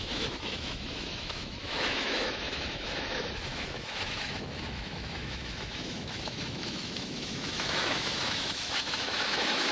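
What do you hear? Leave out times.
Heavy wind buffeting on the microphone of a camera moving down a groomed ski run, mixed with the hiss of skis or a board sliding on packed snow.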